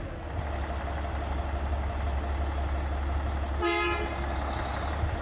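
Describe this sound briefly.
Peterbilt semi truck's diesel engine rumbling as it rolls slowly toward the listener, growing louder as it nears.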